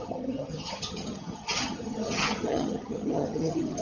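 Bible pages being rustled and turned while looking up a passage, with a couple of clearer page-flip rustles partway through, under faint background voices.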